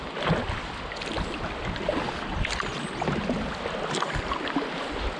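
Canoe paddle strokes pulling through river water, with a short splash about every second and a half over the steady wash of water around the moving boat.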